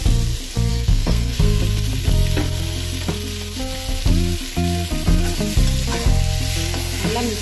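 Shredded vegetables frying in an oiled pan, sizzling steadily, while green chilli sauce is added and the mix is stirred with a wooden spatula.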